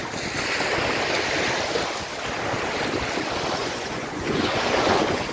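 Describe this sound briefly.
Small sea waves breaking and washing up a sandy beach.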